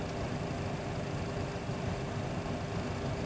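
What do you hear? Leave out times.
Steady rumble and hum of a Boeing 737 full flight simulator cockpit during the landing roll, with simulated engine and runway noise and no reverse thrust.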